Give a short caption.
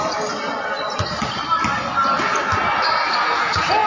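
Basketball game sounds in a large roofed court: players shouting and calling out over the ball bouncing on the hard court floor, with sharp impacts scattered throughout.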